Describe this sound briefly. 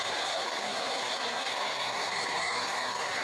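Electric model trains running on track: a steady rumble and clatter of wheels on rails with motor hum.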